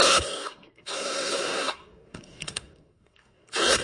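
Power rivet tool's motor running in three short bursts of under a second each, its whine rising in pitch as each starts, as it pulls the mandrel of a blind rivet to set it.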